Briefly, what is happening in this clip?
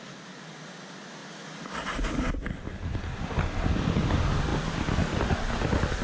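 City street noise of traffic with wind on the camera's microphone, broken by several abrupt cuts.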